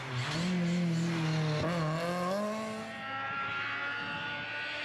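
BMW 318is E36 rally car's four-cylinder engine revving hard through a corner; its pitch dips sharply about one and a half seconds in, then climbs again. After a cut, the engine is heard further off, its note rising steadily as it accelerates.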